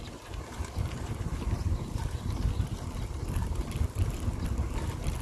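Uneven low rumble of wind buffeting the microphone and bicycle tyres rolling on rough asphalt, with faint scattered ticks.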